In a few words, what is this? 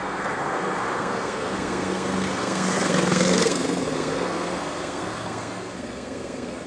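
vehicle engine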